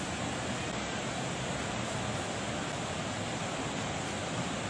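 Steady, even rush of a muddy mountain river in flood.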